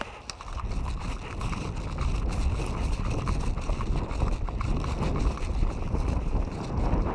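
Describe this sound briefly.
Sharp crunching footsteps on rough ground.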